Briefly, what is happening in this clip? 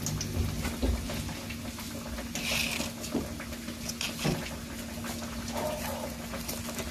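Small kitchen handling noises from a spoon, bowl and ingredients being worked: light scratchy rustling.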